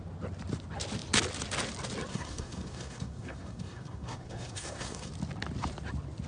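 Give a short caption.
Two Boerboel dogs play-fighting and chasing on grass.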